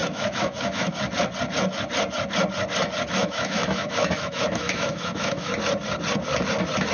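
Hand saw with a yellow handle cutting through a dry Christmas-tree trunk, in quick, even back-and-forth rasping strokes, several a second.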